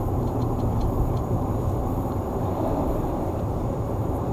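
Steady low rumble of a car's tyres and engine while driving along a highway, heard from inside the cabin.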